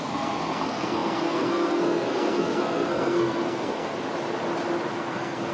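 A motor running with a steady low hum, swelling a little in the middle and easing near the end.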